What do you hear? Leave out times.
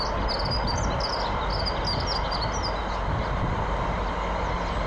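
London Midland Class 350 Desiro electric multiple unit running in and drawing alongside the platform, with a steady rumble from wheels and body.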